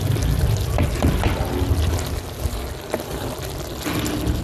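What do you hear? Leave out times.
Thick vegetable curry being ladled from a clay pot onto a clay plate: wet sloshing and plopping of the food.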